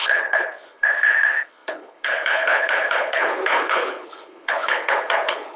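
Small hand carving tool cutting and scraping into the edge of a wooden block in several short strokes with brief gaps between them, a steady high ring running under the scraping. The strokes start suddenly.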